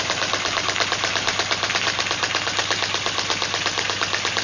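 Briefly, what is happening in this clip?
Märklin toy steam engine running fast, its piston freshly repacked with graphited yarn: a rapid, even chuffing clatter with steam hiss.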